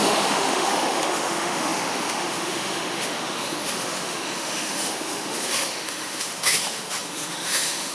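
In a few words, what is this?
monkey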